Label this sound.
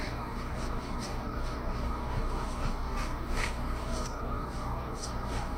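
marker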